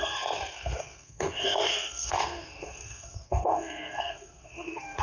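An old camera case being handled and worked open: four sharp knocks and clacks, with rubbing and rustling in between.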